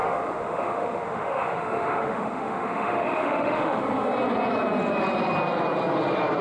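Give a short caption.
Twin turbofan engines of an Embraer E-Jet airliner at climb power as it climbs out overhead after takeoff. The jet noise grows steadily louder, with a thin high fan whine and a sweeping, whooshing shimmer as the aircraft passes over.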